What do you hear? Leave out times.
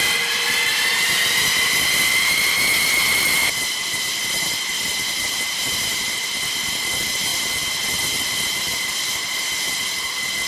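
Jet fighter engine running on the ground.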